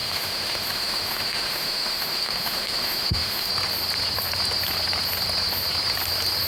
In the bamboo forest, Raindrop sound, Cicadas cries, Many leaves on the ground
Zoom H2n MS+XY